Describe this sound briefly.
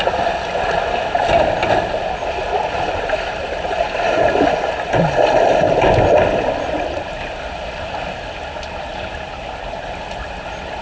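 Swimmers' strokes heard underwater in a pool.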